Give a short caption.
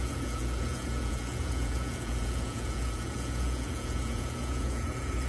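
Beckett oil burner firing steadily: a low motor-and-flame drone that pulses slightly, with a faint steady whine above it. The flame is burning sooty, with some smoke.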